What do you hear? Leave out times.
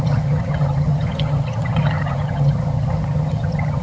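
A small boat motor running steadily with a low, even hum.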